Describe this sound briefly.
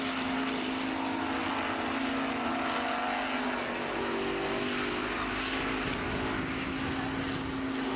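Racing swamp buggy engines at full throttle.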